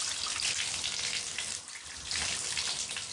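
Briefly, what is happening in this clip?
Bathtub faucet running, the stream splashing over a cap held under it as the cap is rinsed out.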